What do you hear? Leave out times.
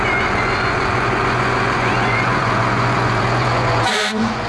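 Fire engines passing slowly, their diesel engines running steadily.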